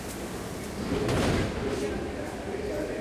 Medellin Metro Busy Frequent Walla FormatA
Ambience and walla from a Medellin's metro station with frequent trains passing by Ambisonics Format A. Recorded with Zoom H3-VR.